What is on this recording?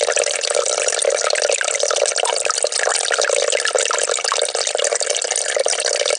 Soundscapes > Nature
Deep Base Marble Stream Small
water, trickle, river, waterstream, stream, drops